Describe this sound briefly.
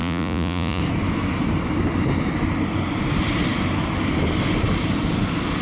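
World WD102 Plus tracked rice combine harvester running steadily as it drives through the crop, a continuous low engine drone with wind buffeting the microphone.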